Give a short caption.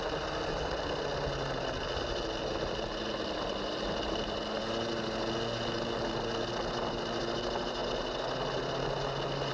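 Racing kart's small single-cylinder engine running at speed close by, its pitch swinging up and down over and over.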